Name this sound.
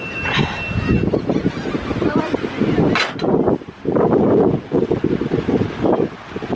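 wind noise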